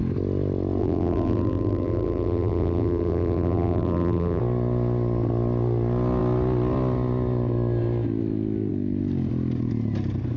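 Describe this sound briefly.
YCF 125 pit bike's single-cylinder four-stroke engine running as it is ridden over dirt trails. The engine note mostly holds steady.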